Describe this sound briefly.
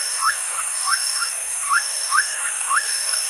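Flamingos calling.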